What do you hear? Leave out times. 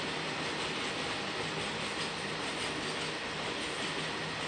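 Indian Railways EMU local train and a freight train running along electrified track: a steady rumble of wheels on rail.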